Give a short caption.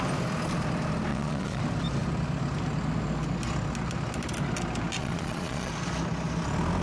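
A JCB backhoe loader's diesel engine running under load, its pitch rising and falling several times as the front loader bucket pushes dirt and stones.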